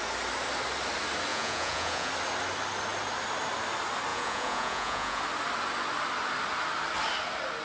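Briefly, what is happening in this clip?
Ford Explorer ST's twin-turbo 3.0-litre EcoBoost V6 making a wide-open-throttle pull on a chassis dynamometer.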